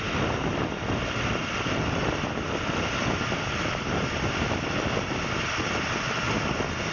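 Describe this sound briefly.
International DT466 7.6L inline-six diesel engine running.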